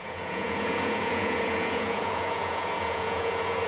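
Harrison 140 metal lathe starting up, coming up to speed within about a second, then running steadily with a whine, while a 9.5 mm twist drill in the tailstock chuck bores into a phosphor bronze bar.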